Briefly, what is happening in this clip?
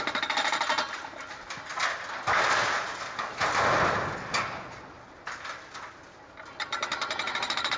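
Remote-controlled hydraulic breaker hammering reinforced concrete in a rapid, continuous rattle.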